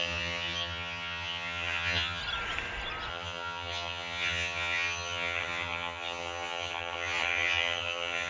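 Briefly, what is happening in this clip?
Electric motor and propeller of a micro RC UMX Cessna 182 whining in flight, a thin high whine that drifts up and down in pitch as the plane turns and passes, over outdoor background noise.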